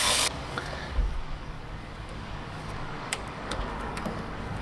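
A short hiss that cuts off suddenly about half a second in, then light clicks and taps of hands working a rubber insulator and metal sleeve into a radiator mount, over a low steady rumble.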